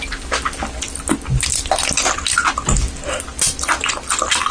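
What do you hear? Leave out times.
Close-miked eating sounds of raw ice goby sashimi being chewed and slurped: wet, squishy mouth noises and sharp clicks.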